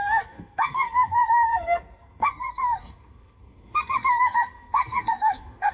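A dog whining in a string of high, wavering cries, about six short bursts with brief breaks between them.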